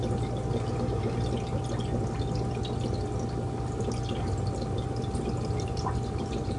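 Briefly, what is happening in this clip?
Aquarium filter trickling and dripping water, faint and steady, with small scattered drips over a constant hum.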